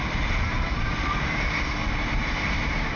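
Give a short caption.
Boat under way on open water: a steady rumble and rushing water, with wind on the microphone.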